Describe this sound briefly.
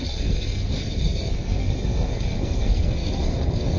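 Wind rumbling on a helmet-mounted camera's microphone while riding a bicycle, with the bike's mechanical rattle underneath.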